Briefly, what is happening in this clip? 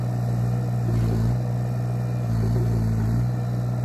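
LTMG 2-ton mini excavator's diesel engine running steadily while the boom, arm and bucket are worked, its note shifting a few times.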